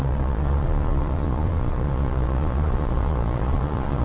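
Steady low road and engine rumble heard inside the cabin of a Fiat Pulse 1.0 turbo cruising on the highway at about 100–120 km/h.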